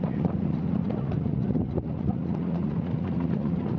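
A 7¼ inch gauge miniature railway train running along the track: a steady low rumble from the wheels and running gear, with irregular clicks and knocks over the rails.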